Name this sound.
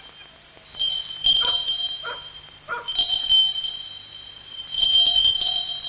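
dog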